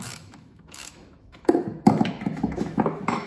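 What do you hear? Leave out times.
Ratchet wrench clicking in short strokes as a nylock nut is tightened on a mower's clutch pull rod.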